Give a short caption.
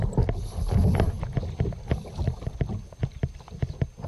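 Water slapping and knocking against a kayak hull as it rides the chop.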